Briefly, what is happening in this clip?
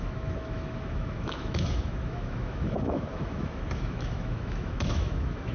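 Sharp thuds of feet striking a ship's deck as a person takes off and lands flips.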